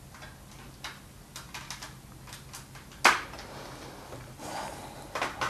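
Scattered small clicks and knocks of equipment being handled while a battery is changed, with one sharper click about two and a half seconds in and a short run of knocks and rustling near the end, over a faint steady hum.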